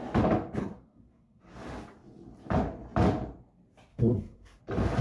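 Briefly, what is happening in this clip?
Hand painting work: a string of knocks and short scraping strokes from the tools.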